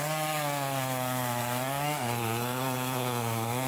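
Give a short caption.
Two-stroke chainsaw cutting into a standing tree trunk at high revs, its engine note wavering up and down as the chain loads and frees in the cut.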